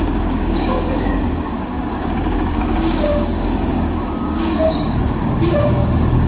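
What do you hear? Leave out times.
Autocar ACX front-loader garbage truck's engine running at low speed as the truck creeps forward, with several short hisses of air from the brakes.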